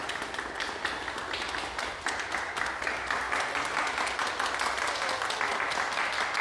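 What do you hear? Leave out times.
A small group of people clapping their hands in steady, continuous applause.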